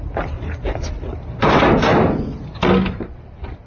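Two loud, sudden thumps about a second apart, the first with a short ringing tail, after a few light footsteps or ticks.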